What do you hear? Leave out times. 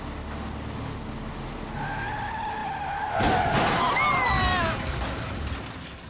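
Car tyres screeching in a skid over a low engine rumble.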